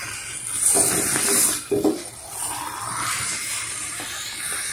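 Cassava stir-fry sizzling in a frying pan on the stove while a spatula stirs it, with louder stirring sounds about one and two seconds in.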